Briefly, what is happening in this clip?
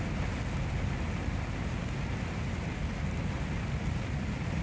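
Scania R440 truck's diesel engine running steadily, heard from inside the cab, under a constant hiss of heavy rain and tyres on the wet road.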